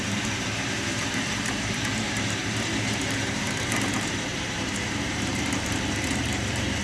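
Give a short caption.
A truck engine idling steadily, with a couple of faint knocks.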